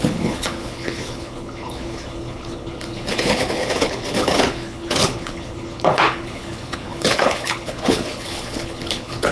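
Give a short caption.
Utility knife blade scraping and slicing through packing tape on a cardboard shipping box, with irregular clicks and knocks as the box is handled.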